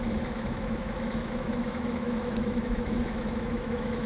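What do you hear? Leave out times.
A vehicle on the move: a steady low engine hum and road noise.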